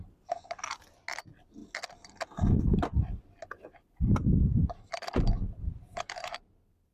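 A series of clicks and dull knocks from a van's leather captain seat being adjusted, its seatback pushed back up to the normal upright position, with rustling as the person sitting in it moves.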